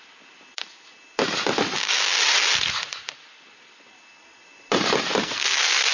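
1.3G display aerial fireworks bursting twice, about three and a half seconds apart. Each burst is a sharp bang followed by about a second and a half of dense crackling.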